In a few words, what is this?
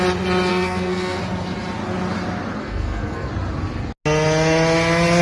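motorbike engine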